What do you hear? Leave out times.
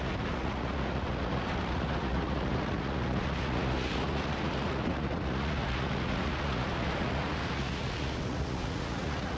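Loud, steady rush of wind over the microphone of a camera carried by a wingsuit flyer in high-speed flight.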